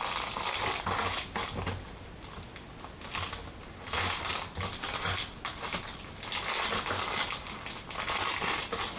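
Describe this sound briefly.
A plastic packaging bag crinkling as it is opened and handled. After it is set down, there are scattered clicks and knocks while Wi-Fi antennas are fitted to the circuit board's connectors.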